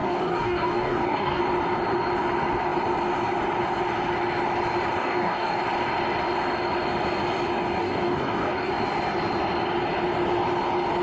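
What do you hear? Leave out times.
Boeing 747-400 freighter's four turbofan engines running at taxi thrust: a steady jet rush with a held low hum and a high whine over it.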